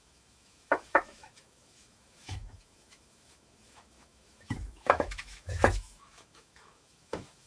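Old chimney bricks being handled as the chimney is taken apart: a string of separate knocks and clinks with pauses between, the loudest about half a second in and again about five and a half seconds in.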